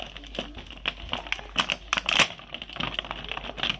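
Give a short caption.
Thin clear plastic blister tray crackling and clicking under a hand as an action figure is worked out of it.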